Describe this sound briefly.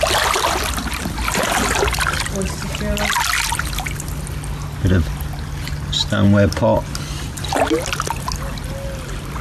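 Shallow stream trickling over a gravel bed, with irregular splashes and stirring of the water throughout, and brief indistinct voices.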